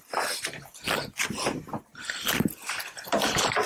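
Irregular splashes and knocks of water at the boatside as a hooked tuna is hand-lined in on the leader, a scattered run of short, sudden sounds.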